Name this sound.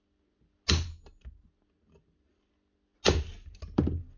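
hammer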